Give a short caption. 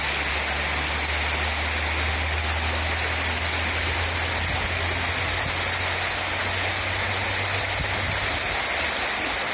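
Steady rush of a small forest waterfall, about six metres high, splashing down rock steps into a river.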